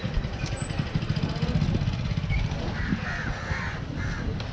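Crows cawing twice, about three and four seconds in, over a steady low rumble of background noise.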